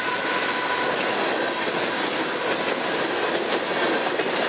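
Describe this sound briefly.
Coal train hopper cars passing at speed, about 60 mph: a steady, loud rush and clatter of steel wheels on the rails.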